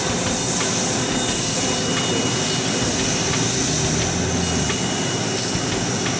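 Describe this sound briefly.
Steady machine hiss from the laser-marking setup, with a low hum that comes and goes as the rotary table indexes the part between marks.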